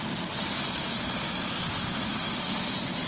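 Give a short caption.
Eurocopter EC130 helicopter's turbine engine running on the ground with its rotors turning.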